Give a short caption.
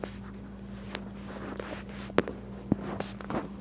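Handling noise of a phone being turned around and moved: scattered sharp clicks and short rustles, over a faint steady hum.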